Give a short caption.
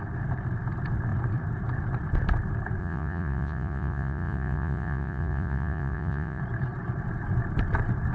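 Steady wind and wet-road noise from a moving bicycle carrying the camera, heard as a dull, muffled rush, with a few brief knocks from bumps.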